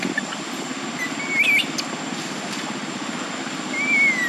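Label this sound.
engine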